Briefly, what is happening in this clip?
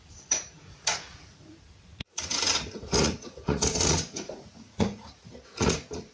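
Brunsviga pinwheel mechanical calculator worked by hand: two lone clicks.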